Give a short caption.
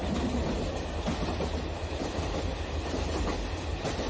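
O scale model container trains rolling along their track, a steady rumble with clicking of wheels over the rail joints.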